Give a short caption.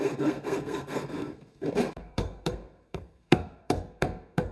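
Flat hand file rasping across a leather dovetail heel to file its brass tacks flush.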